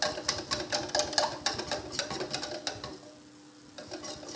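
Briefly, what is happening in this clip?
Wire whisk beating a thin flour-and-water batter in a glass bowl, its wires clicking rapidly against the glass.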